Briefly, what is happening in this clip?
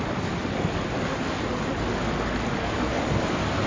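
A motor cruiser's engine running at low speed as the boat passes close by, with its water churning and wind on the microphone.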